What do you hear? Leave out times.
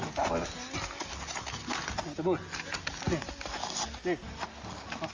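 Hooves shuffling and scraping on dry dirt as a young zebu bull is held by a foreleg and pushed to lie down, with a few short grunts now and then.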